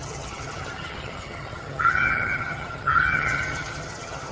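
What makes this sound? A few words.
crow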